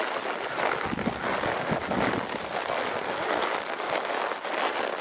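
Steady rustling and crackling of leafy brush brushing past a horseback rider on a narrow overgrown trail, with a couple of soft low thuds about one and one and a half seconds in.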